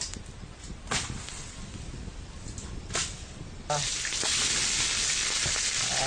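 Wood fire crackling with two sharp pops, then about four and a half seconds in a sudden loud sizzle as fish fries in hot oil in a wok, continuing steadily.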